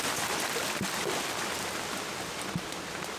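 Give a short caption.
Rain falling.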